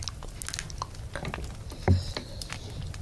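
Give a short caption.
Wet mouth sounds close on a 3Dio binaural microphone's silicone ear: scattered licks, smacks and sharp clicks.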